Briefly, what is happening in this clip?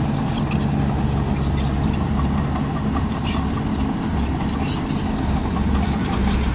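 Small bulldozer's diesel engine running steadily.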